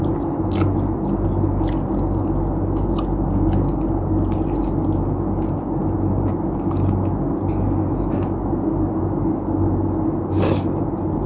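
A person chewing and biting crunchy fried food close to the microphone, with scattered crisp crunches and mouth clicks throughout and a sharper one near the end, over a steady low hum.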